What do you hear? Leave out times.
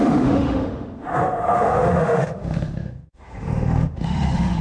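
A large animal calling loudly: several long, noisy calls.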